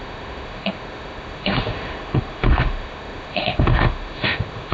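Computer keyboard being typed on: irregular single keystrokes and short runs of keys, about eight in all, over a faint steady background.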